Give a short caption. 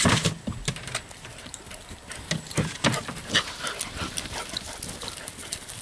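Alaskan malamute puppies playing.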